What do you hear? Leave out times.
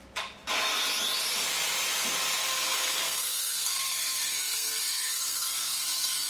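Angle grinder grinding down the weld build-up on the fingers of a motorcycle clutch basket, to bring the slots back to size. The disc grinds steadily.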